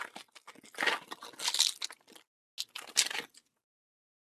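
Clear plastic cellophane wrapper being torn and crinkled off a stack of trading cards, in several bursts that stop about three and a half seconds in.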